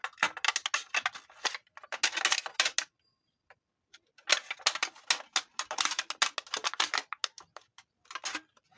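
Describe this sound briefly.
Thin aluminium beer can crackling and crinkling as its wall is sliced with a blade and peeled back.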